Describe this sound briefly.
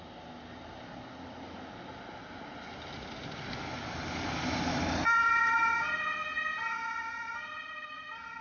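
Ambulance passing: road noise builds to a peak.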